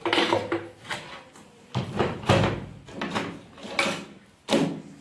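Handling noise on a workbench: a circuit board and small tools being picked up, knocked and set down, about six short knocks and scrapes with a heavier thump about two seconds in.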